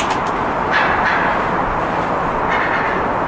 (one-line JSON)
{"date": "2020-03-27 15:25:00", "description": "A rare occasion to witness a Friday afternoon with the entire Commercial Court empty. This popular location usually gathers groups of locals and tourists to a begin their weekend festivities. Even looking into some of the bars, they still had their St. Patrick decorations up.", "latitude": "54.60", "longitude": "-5.93", "altitude": "6", "timezone": "Europe/London"}